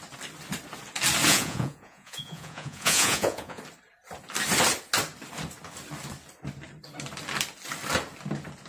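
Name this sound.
wrapping paper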